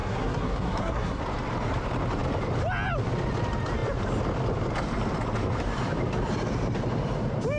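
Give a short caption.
Boulder Dash wooden roller coaster train running fast along its wooden track: a loud steady rumble and clatter of the wheels. Short yells from the riders break through several times.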